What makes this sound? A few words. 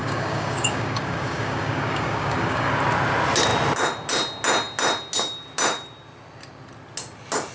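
angle grinder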